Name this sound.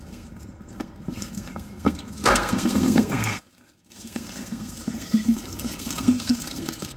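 draining coolant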